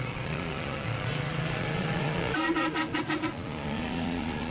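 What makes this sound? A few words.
vehicle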